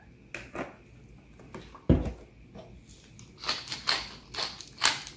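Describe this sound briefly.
Wooden pepper mill twisted by hand, grinding in a quick run of crackly clicks.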